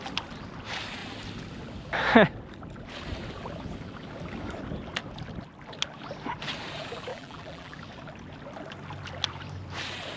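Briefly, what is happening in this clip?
Legs wading through shallow water, swishing and splashing in repeated surges with each step, with a few sharp clicks.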